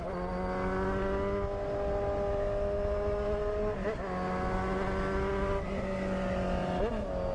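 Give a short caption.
Motorcycle engine heard from the rider's seat while riding.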